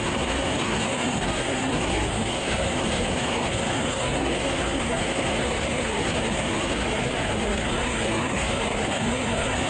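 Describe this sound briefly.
Rushing water of woodland cascades and a small waterfall running high after heavy rain, a steady noise.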